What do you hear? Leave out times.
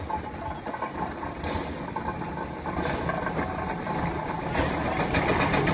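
Climax geared steam locomotive pulling away.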